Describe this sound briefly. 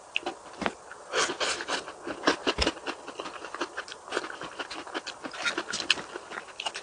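A person chewing and crunching food close to the microphone: a dense run of crisp crunches.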